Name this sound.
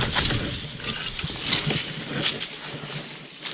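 hand saw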